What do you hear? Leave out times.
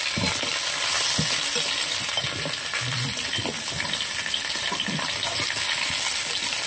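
Spiny gourd pieces frying in an iron wok, sizzling steadily, with frequent sharp clicks and scrapes of a metal spatula stirring them.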